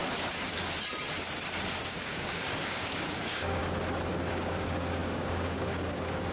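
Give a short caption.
Gipokombi RC 130 FDR mobile impact crushing and screening plant running under load: a steady clatter of the conveyors, vibrating screen and crushed rubble falling.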